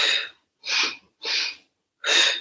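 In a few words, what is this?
breathing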